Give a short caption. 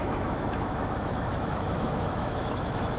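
Timber crane machine's engine running steadily while its hydraulic crane swings a grapple load of logs.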